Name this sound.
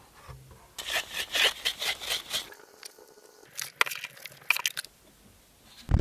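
casting sand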